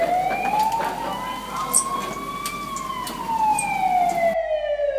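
Emergency vehicle siren sounding a slow wail. The pitch rises for about two and a half seconds, falls for about three, and starts climbing again near the end. The background hiss cuts out about four and a half seconds in while the siren carries on.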